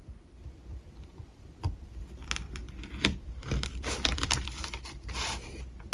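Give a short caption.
Kitchen knife cutting through a soft slab of homemade protein bar, the blade scraping on the parchment paper beneath in a series of short scratchy strokes.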